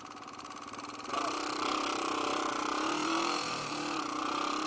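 Yamaha TW200's single-cylinder four-stroke engine ticking over steadily, then about a second in it gets louder as the bike pulls away, its note rising and falling. The rider says this engine badly needs a valve adjustment.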